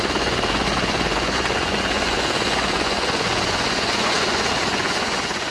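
Several UH-60 Black Hawk-type military helicopters flying low, their rotors making a fast, steady blade chop. The sound fades out near the end.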